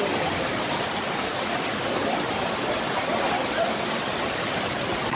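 Steady hiss of rain, then near the end a sharp knock of a knife striking a wooden cutting board as bananas are pressed flat for frying.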